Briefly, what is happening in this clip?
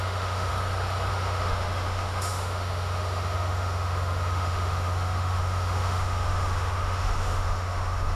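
Diesel engine of heavy earthmoving equipment running steadily with a deep drone.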